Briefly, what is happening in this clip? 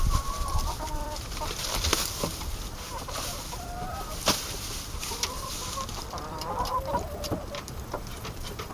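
Domestic hens clucking on and off inside a wire-mesh coop, with scattered sharp clicks around them.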